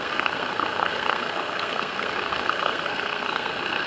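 Steady receiver hiss from a Lescom LC995V2 CB radio's speaker, tuned to channel 38 on lower sideband: even band noise with no station coming through on a dead band.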